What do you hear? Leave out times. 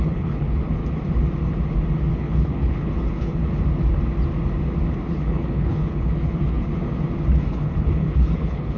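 Cabin noise of an Airbus A320-214 taxiing, heard from a window seat beside the wing: the CFM56 engines at taxi power give a steady hum over a low rumble.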